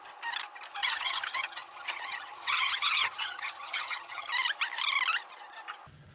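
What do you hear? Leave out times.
LEGO Mindstorms NXT servo motors and plastic gear trains of a ball-sorting warehouse robot running, with high-pitched whirring and squeaking.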